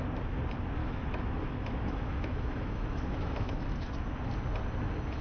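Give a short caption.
Wind rushing over the microphone with steady low rumble of tyres rolling on pavement while riding an electric bicycle, with scattered light ticks and clicks throughout.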